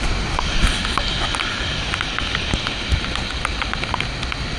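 Heavy rain falling on a wet street: a steady hiss with irregular sharp ticks of drops, a few a second.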